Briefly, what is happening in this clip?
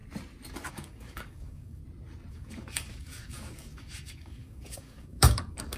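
Handling noise of a fabric-and-mesh cat carrier being picked up and carried: a couple of sharp clicks and light rustling.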